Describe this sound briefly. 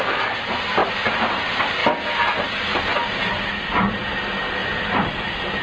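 Cab sounds of an LMS Black Five 4-6-0 steam locomotive: a steady hiss of steam.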